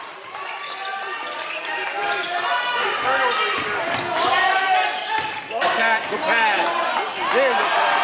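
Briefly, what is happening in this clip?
Basketball game sound in a gym: the ball bouncing on the hardwood court amid players' and spectators' voices echoing in the hall.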